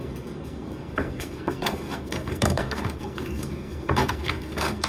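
Scattered light clicks and taps of cardboard packaging and plastic toothbrush parts being handled on a table, about ten in all, bunched in the middle and near the end.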